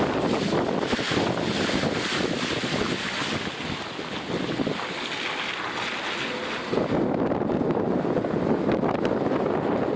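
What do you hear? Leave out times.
Strong gusting wind buffeting the microphone, over choppy high-tide floodwater washing across a seafront road.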